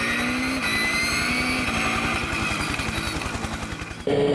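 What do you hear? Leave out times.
Dacia Duster hill-climb race car's engine, its note rising and falling through the gears over a fast, steady low pulsing.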